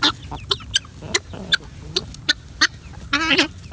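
Chickens clucking while they feed: a quick run of short, sharp clucks, a few each second, with one longer warbling call about three seconds in.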